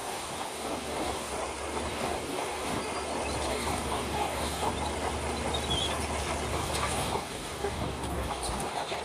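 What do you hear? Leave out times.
Shantui crawler bulldozer's diesel engine working under load, its low drone swelling and easing, with steel tracks and pushed stone giving a steady clatter of clanks and rattles.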